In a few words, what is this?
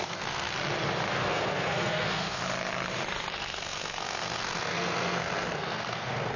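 motorcycle engine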